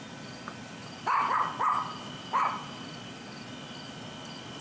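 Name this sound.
dog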